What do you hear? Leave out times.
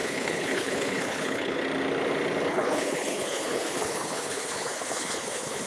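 Engine running steadily under a broad rushing noise, with a high hiss that swells up and fades several times.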